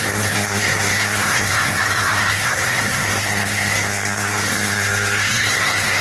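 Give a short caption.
Kobe pneumatic needle scaler running steadily, its needles hammering rust and scale off the rotten underside steel of a Jeep.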